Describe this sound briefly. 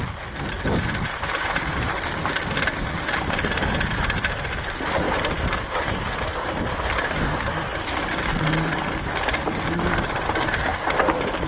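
Mountain bike tyres crunching steadily over dry fallen leaves on a dirt single-track, with wind noise on the microphone.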